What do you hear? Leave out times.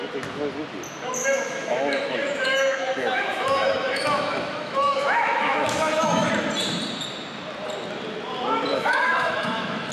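A basketball bouncing on a hardwood gym floor during play, with players' voices echoing in the large hall.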